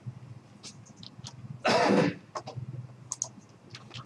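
A single short cough about two seconds in, among scattered light computer keyboard and mouse clicks.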